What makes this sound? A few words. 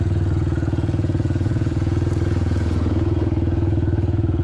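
dirt bike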